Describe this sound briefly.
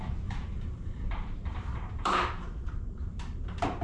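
Scattered knocks, clicks and rattles of hands working on a ceiling-mounted garage door opener's power cord and plastic parts.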